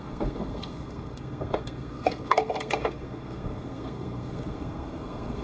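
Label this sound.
boat engine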